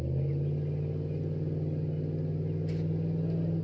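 A motor vehicle's engine revving up about half a second in and holding at steady high revs, then the sound cuts off abruptly just before the end.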